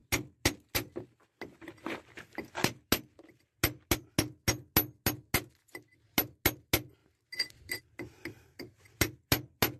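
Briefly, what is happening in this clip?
Hammer striking a steel chisel held against a concrete floor, chipping the concrete.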